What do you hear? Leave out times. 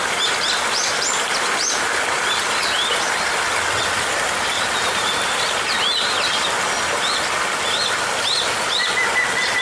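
Small songbirds chirping with many short, separate calls throughout, over a steady outdoor background hiss.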